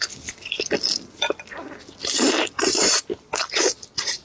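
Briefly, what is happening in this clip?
Close-miked eating of sticky glazed cola chicken wings: biting, wet chewing and smacking, heard as many quick clicks. There are a few longer, louder noisy spells.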